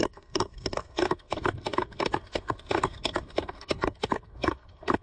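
Quick running footsteps on a dry dirt and pine-needle trail, a fast, uneven run of thuds with gear jostling along with them, stopping about five seconds in.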